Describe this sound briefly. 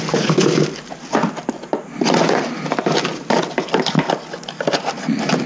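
Plastic bags and air-pillow packing crinkling and rustling in a cardboard shipping box as car parts are unwrapped and dug out, in irregular crackly bursts.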